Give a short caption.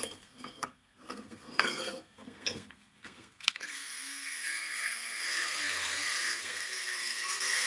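Drill with a step bit cutting through square steel tubing in a vise, in short bursts.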